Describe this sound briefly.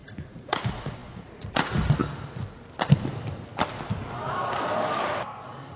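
Badminton rally: rackets striking the shuttlecock with sharp cracks.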